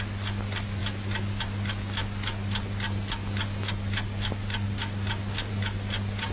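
A clock ticking steadily and fast, about three ticks a second, over a steady low hum.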